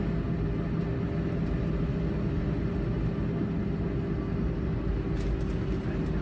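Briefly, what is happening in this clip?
Airbus A321 airliner taxiing, heard from inside the cabin: a steady engine hum and low rumble with a steady whine.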